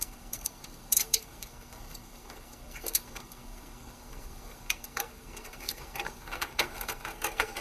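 Hand screwdriver driving screws into the front panel of an NCAT asphalt ignition furnace: faint scattered clicks and scrapes, coming more often in the second half.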